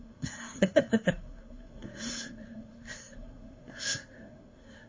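A man laughing: a quick run of four or five short 'ha' bursts about half a second in, then two breathy exhales of laughter, one near the middle and one near the end.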